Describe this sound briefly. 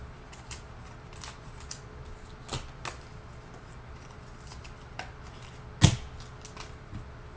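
Trading cards and packs being handled and sorted by hand on a table: faint scattered clicks and taps.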